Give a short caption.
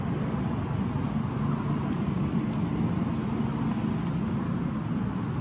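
Steady low rumble of motor-vehicle traffic.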